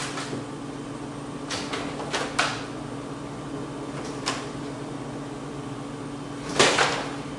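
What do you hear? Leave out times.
A handful of short rustles and knocks as a person shifts and leans back on a couch, over a steady low room hum.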